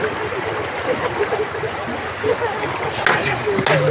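Steady rush of water flowing along a concrete irrigation canal, with faint distant voices. About three seconds in come two sharp knocks, roughly half a second apart.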